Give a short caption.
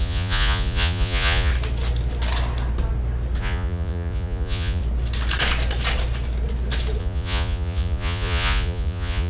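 Foil trading-card pack wrappers being torn open and crinkled by hand: a run of irregular crackling rips.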